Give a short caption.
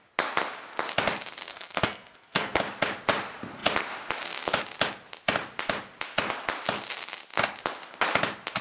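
Garden fireworks crackling and popping.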